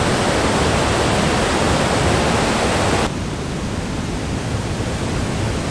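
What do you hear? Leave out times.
River waterfall and whitewater rapids rushing over rocks: a loud, steady rush of water whose loudness steps up and down several times.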